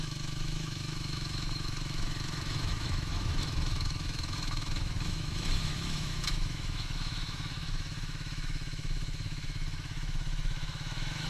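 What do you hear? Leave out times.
Aprilia RS4 125's single-cylinder four-stroke engine heard on board at road speed, under heavy wind rumble on the microphone.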